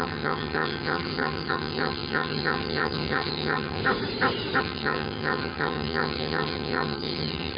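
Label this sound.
bird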